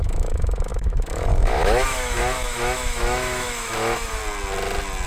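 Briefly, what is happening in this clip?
Yamaha 100 two-stroke dirt bike engine running, revved up and down over and over.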